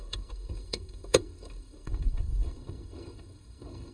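Handling noise from a plastic speaker wiring connector being plugged together: small clicks and rustles over a low rumble, with one sharp click about one and a half seconds in.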